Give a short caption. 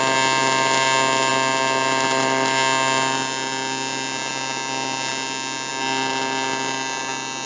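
AC TIG welding arc on cast aluminum, with filler rod being fed into a crack.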